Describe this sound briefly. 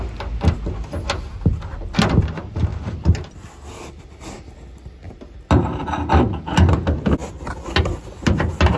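Rubbing and scraping against the headliner as a hand threads the sharkfin antenna's 22 mm hex nut onto its mount.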